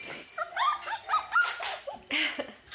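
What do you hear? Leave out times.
Labradoodle puppies whining and yipping at play, short high cries that bend up and down in pitch, scattered through, with sharp knocks and thumps mixed in.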